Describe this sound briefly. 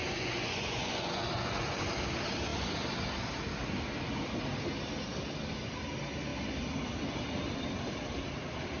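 Sydney Trains K-set double-deck electric train pulling out, its carriages rolling past with steady rumble and wheel clatter on the rails.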